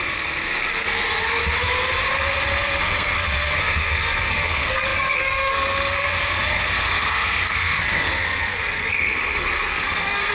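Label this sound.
go-kart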